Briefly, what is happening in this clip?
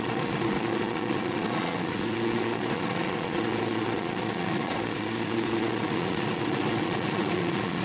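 Lathe running steadily, spinning an acrylic resin pen blank while a skew chisel cuts it: a constant motor hum under the hiss of the cut.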